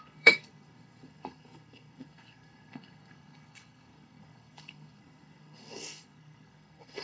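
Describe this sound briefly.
Scattered clicks and taps of chopsticks and utensils against dishes and a wooden cutting board.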